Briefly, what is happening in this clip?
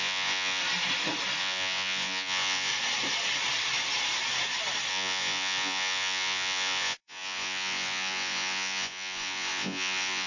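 Large vertical band saw running and cutting lengthwise through timber planks: a steady, even whirring hiss, with a few faint knocks of wood being handled.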